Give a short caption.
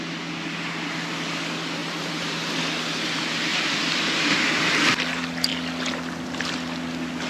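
Ocean surf washing in over the shallows.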